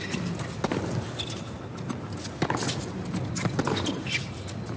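Tennis rally on a hard court: sharp, irregularly spaced knocks of rackets striking the ball and the ball bouncing, over a low steady background murmur.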